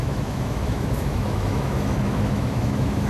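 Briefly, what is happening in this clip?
Cat meowing.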